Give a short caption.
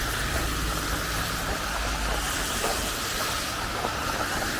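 Road traffic going by on a busy street.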